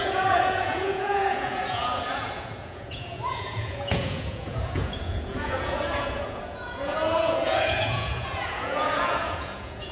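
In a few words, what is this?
volleyball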